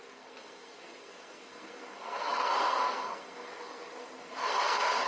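A person breathing out through the nose twice, each breath lasting about a second and a couple of seconds apart.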